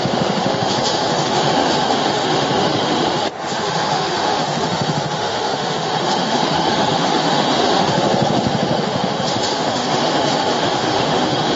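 A faint engine idling steadily, with a fine even pulsing. The sound drops out sharply for a moment about three seconds in.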